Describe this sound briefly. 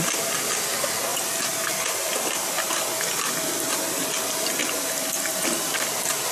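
Someone chewing food close to the microphone: a run of irregular small wet mouth clicks.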